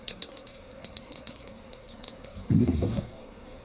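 Two dice rattling and clicking together in a cupped hand for about two and a half seconds, then a short dull thump about three seconds in.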